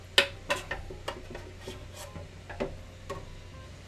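A candle-wax pouring pitcher and the steel pot it sits in being handled while a wick is dipped into the melted wax: about six separate sharp clicks and knocks, spread over a few seconds.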